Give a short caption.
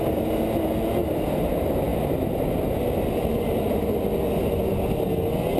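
Polaris 550 two-stroke snowmobile engine running at steady trail speed, its pitch wavering slightly with the throttle, over a constant low rumble of wind and track.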